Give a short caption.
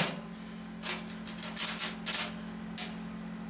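Metal clicks and clatters of valve springs, retainers and the lever-type valve spring compressor being worked on a cast-iron 5.7 Vortec cylinder head.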